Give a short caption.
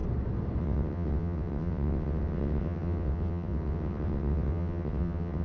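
Steady drone inside a class 1 HGV cab on the move: diesel engine and tyre noise on a wet road.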